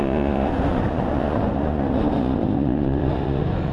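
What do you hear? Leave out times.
Honda Grom's small single-cylinder engine heard from on board at riding speed, revs repeatedly climbing and dropping back as the bike is ridden through corners and gears.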